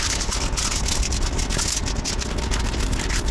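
Hands rubbing masala paste onto a whole scored fish: short, irregular rubbing and scraping sounds, with one sharp click a little under two seconds in.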